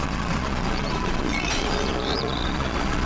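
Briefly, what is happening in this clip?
Automated side-loader garbage truck running steadily while its arm grabs a wheeled trash cart and lifts it toward the hopper.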